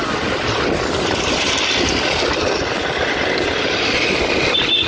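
Wind buffeting the microphone over the running engine of a Suzuki scooter being ridden along, with three quick high beeps near the end.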